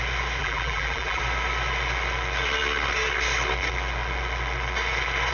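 Small FM radio kit's speaker hissing with static as it is tuned across the band, with a steady low hum underneath. Louder snatches of a station come through about two and a half seconds in and again near the end.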